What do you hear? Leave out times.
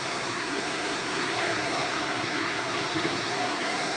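Shark corded upright vacuum cleaner running steadily while pushed over carpet: a continuous rush of air with a steady whine.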